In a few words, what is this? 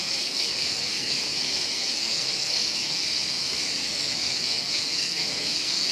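cicada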